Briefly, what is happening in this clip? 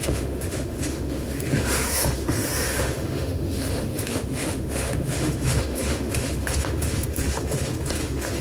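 Silicone spatula scraping and stirring sugar and honey in a nonstick saucepan, with many small scrapes and taps.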